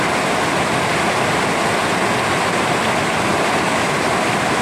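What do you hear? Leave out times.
Mountain stream flowing over stones: a steady, even rush of water.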